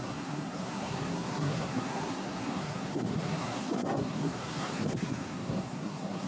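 Steady rushing noise of wind on the microphone over the running jet engines of a twin-jet airliner taxiing on the runway, with a few short louder bursts a little past halfway.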